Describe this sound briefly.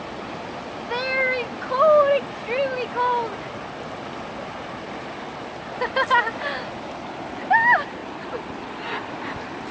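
A shallow river rushing steadily over rocks and small rapids.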